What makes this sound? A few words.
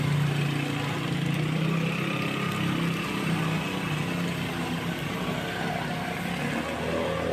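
motorcycle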